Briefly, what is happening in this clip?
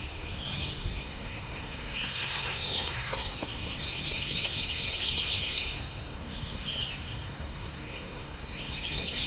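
Woodland ambience: a steady high insect drone with bird calls and repeated pulsed trills.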